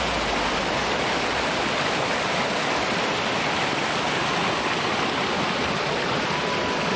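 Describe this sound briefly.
Rocky forest stream rushing and splashing in small white-water cascades over boulders: a steady, full noise of falling water.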